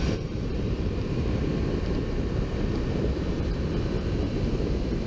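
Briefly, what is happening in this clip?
Sport motorcycle riding at road speed: heavy wind rush over a fairing-mounted microphone, with the engine's note riding above it and drifting up and down with the throttle.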